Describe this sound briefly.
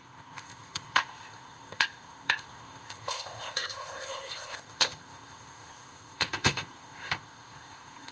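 Chopped onions frying in hot oil in a pot: a low sizzling hiss with many sharp clicks and taps of a spatula against the pot as the onions are put in and stirred.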